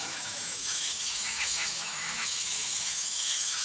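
Compressed-air solvent spray gun hissing steadily as it blasts cleaner onto an automatic transmission's exposed valve body to wash off metal particles.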